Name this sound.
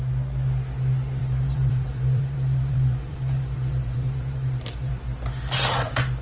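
paper trimmer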